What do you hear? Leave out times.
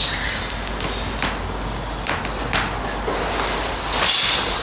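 Small kindling fire of damp thin twigs crackling with sharp, scattered pops, while twigs are handled and laid on it. Faint bird chirps now and then.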